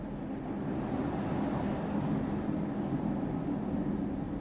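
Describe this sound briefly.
Car driving, heard from inside the cabin.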